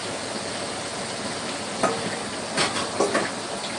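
A steady, even hiss, with a few short knocks and clicks about two, three and three and a half seconds in.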